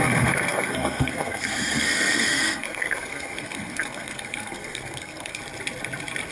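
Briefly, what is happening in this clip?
Scuba diver's regulator breathing underwater.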